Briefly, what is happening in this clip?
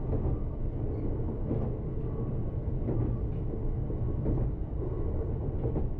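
Shinano Railway SR1 series electric train running at speed: a steady rumble of wheels on rail with a faint steady whine and scattered rail-joint clicks.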